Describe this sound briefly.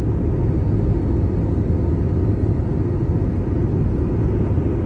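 Jet airliner cabin noise heard from a window seat over the wing: the steady low rumble of the turbofan engines and the airflow past the fuselage, with a faint steady whine above it.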